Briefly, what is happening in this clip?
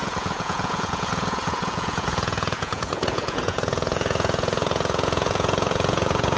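Small dirt bike engine running while riding.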